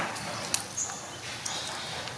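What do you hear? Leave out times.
Outdoor ambience full of quick, high chirping bird calls, many short notes sliding up or down in pitch, with a few brief rustling scuffs on leaf litter.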